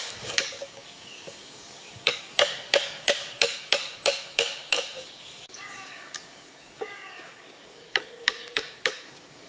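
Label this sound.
wood carving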